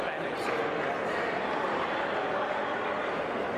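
Steady hubbub of a crowd in a large sports hall, with many voices talking and calling out over one another.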